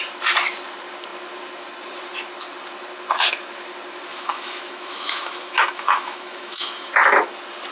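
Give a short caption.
Packaging being handled and pulled open by hand: scattered rustles, crinkles and sharp clicks.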